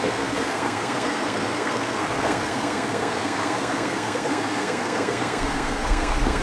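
Water flowing steadily, a constant even rush, with a low rumble coming in near the end.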